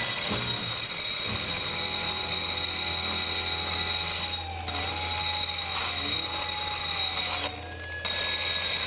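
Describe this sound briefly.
Variable-speed angle grinder with a diamond cup wheel grinding down the edge of set concrete: a steady high whine over a rough grinding hiss.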